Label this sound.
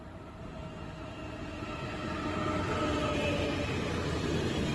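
train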